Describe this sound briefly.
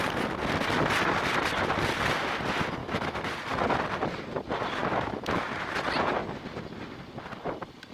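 Motorbike engine running under heavy wind buffeting on the microphone as the bike is ridden.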